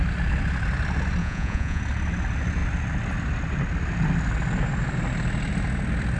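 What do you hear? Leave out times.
Passenger coaches rolling past on steel wheels, clicking over the rail joints, over the steady low drone of a Class 37 diesel locomotive's engine.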